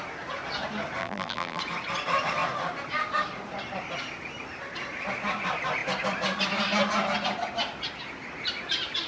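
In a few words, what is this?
goose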